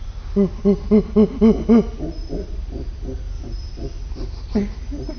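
A man imitating a monkey call: a quick run of six hoots, each rising and falling in pitch, about four a second, followed by fainter, looser hoots.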